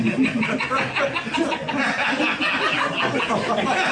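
Laughter, rapid breathy chuckling.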